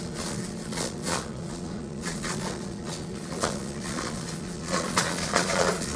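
Plastic cling film (Saran Wrap) unrolling from its roll and being wrapped around a waist: faint, scattered crinkling and rustling, a little busier near the end, over a steady low hum.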